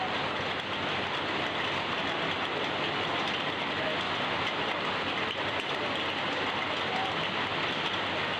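Heavy rain falling steadily, with water streaming off the edge of a corrugated roof, making a loud, even hiss.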